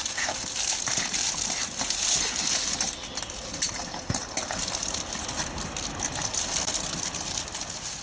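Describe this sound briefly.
A German shepherd puppy nosing over a mat and picking up treats: scattered small clicks and crackles over a steady outdoor hiss.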